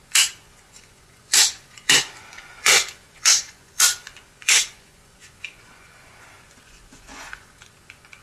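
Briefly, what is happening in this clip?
Sharp plastic clicks from the parts of a Nokia N80 phone's casing being handled and pressed together: a few scattered clicks.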